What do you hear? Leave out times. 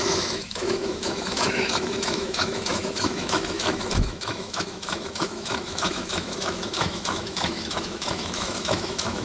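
Cow being hand-milked: jets of milk squirting from the teats into a nearly full aluminium pail of frothy milk, in a fast, steady rhythm of short strokes.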